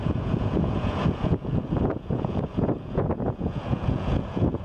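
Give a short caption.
2012 Versatile 450 four-wheel-drive tractor's diesel engine running as the tractor drives and turns.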